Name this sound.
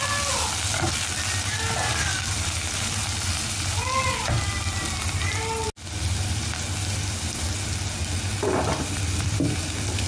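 frying food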